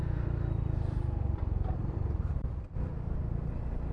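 Honda Pop 110i's small single-cylinder four-stroke engine running steadily while riding, with wind on the helmet-mounted microphone; it briefly drops, then comes back louder about three seconds in.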